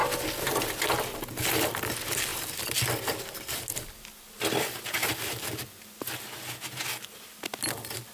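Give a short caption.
Charcoal briquettes pouring from a bag into a metal drum stove.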